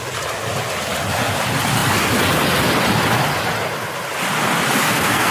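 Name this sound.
ocean waves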